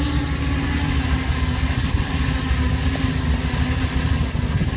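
Holy Stone HS720E quadcopter's propellers humming as it descends and settles onto the water, the hum sinking slightly in pitch. Strong wind rumbles on the microphone underneath.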